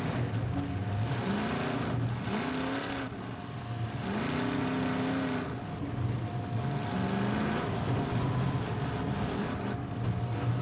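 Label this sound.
car engine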